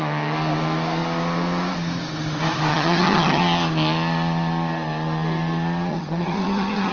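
Fiat Cinquecento race car's engine held at high revs through a cone slalom, dipping briefly a couple of times. It is loudest about three to four seconds in as the car passes close, then fades as it pulls away.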